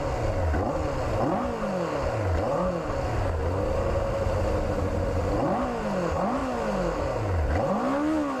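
QJ Motor SRK 600's 600 cc inline four-cylinder engine on its stock exhaust, revved in a series of quick throttle blips from idle, each rising and falling in pitch, with a longer, higher rev near the end.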